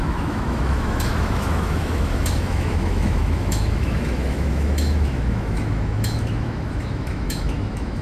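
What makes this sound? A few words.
crossing signal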